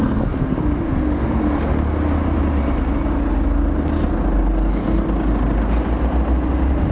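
Single-cylinder motorcycle engine idling steadily with the bike at a standstill.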